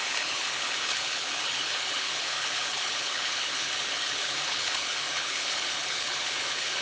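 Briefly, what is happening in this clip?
Electric hand mixer running steadily, its two beaters whisking a runny milk batter in a bowl toward a creamy consistency.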